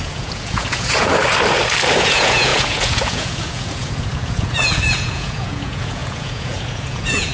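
Monkeys splashing in shallow pond water, loudest from about one to two and a half seconds in. Short, high chirping calls come twice, about four and a half and seven seconds in.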